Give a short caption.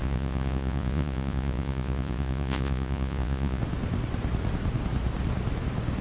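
Aquarium filter and pump running: a steady low hum under an even hiss.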